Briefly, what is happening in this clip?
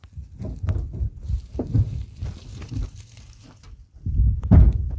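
Dry grass rustling and crunching in irregular bursts as it is disturbed.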